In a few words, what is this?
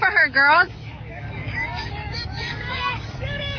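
voices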